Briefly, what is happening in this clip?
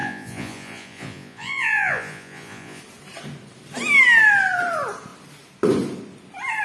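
Young kittens mewing.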